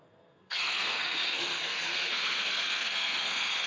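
Street traffic noise recorded on a phone: motorbikes and scooters on a busy town road, starting suddenly and loud less than a second in.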